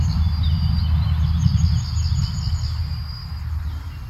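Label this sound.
bird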